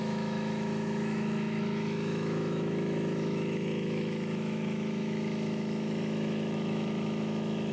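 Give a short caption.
Reconditioned Carrier 5H60 open-drive reciprocating refrigeration compressor, turned by a belt drive on a test stand, running steadily with no load on it. A continuous even machine hum with several held tones.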